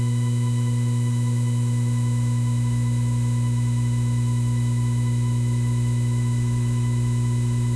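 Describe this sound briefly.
Steady electrical mains hum, a low drone with thin higher tones over it, unchanging throughout and with no other sound.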